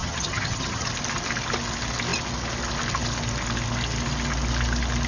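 Red snapper frying in hot oil: a steady sizzle with fine crackles, over a low rumble.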